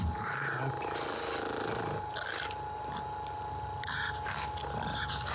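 Pug growling and huffing in short bursts at a running handheld massage gun, whose motor gives a steady hum. A loud low thump comes at the very start.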